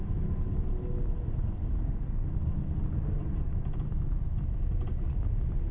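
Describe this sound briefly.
MAN 18.350 bus's diesel engine and road noise heard from inside the cabin while the bus drives, a steady low drone with the engine's pitch drifting up and down a little.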